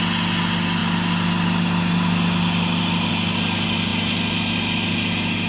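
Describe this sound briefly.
Steady hum of a home-built 3D printer's cooling fans running while the finished print sits on the heated bed, with no motor movement.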